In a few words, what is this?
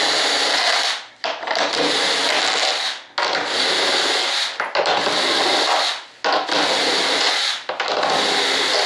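cordless drill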